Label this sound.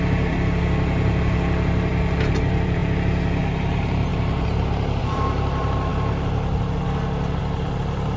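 tractor engine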